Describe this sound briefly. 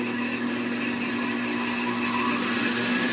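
Central Machinery 40981 12-inch three-wheel band saw switched on and running, a steady motor hum with the whir of the blade over it. It is running freshly reassembled, with its bearings and belt tension adjusted.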